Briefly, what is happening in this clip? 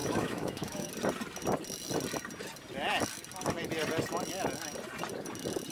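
Spinning fishing reel clicking and ratcheting in a rapid, irregular stream while a hooked shark is fought on the line.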